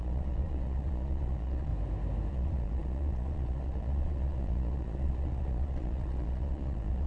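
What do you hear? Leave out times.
Steady low rumble of a truck's engine and tyres heard inside the cab while cruising at highway speed.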